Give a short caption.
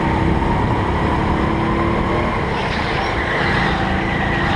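Rental go-kart engine heard from onboard while lapping at speed, its pitch rising and falling as the kart speeds up and slows for the corners.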